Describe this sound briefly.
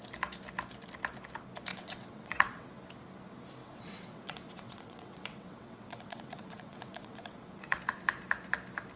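Typing on a custom aluminium ZealPC Zephyr keyboard fitted with lubed Zilent 65g silent tactile switches on a brass plate, under MT3 Godspeed keycaps: quiet keystrokes in runs.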